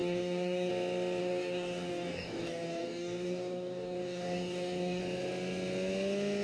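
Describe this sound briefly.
Snowmobile engine running steadily under way across snow.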